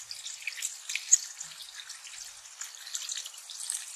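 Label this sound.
water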